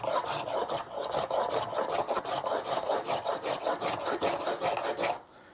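Hand plane shaving wood off a small hardwood block in quick, short, rhythmic strokes, about four or five a second, each a dry scrape; the strokes stop shortly before the end.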